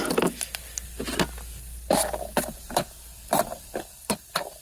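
Almonds and cashews frying in hot oil in an aluminium camping pot: short, sharp pops and clicks at irregular spacing, two or three a second, with a spoon stirring them in the pot near the end.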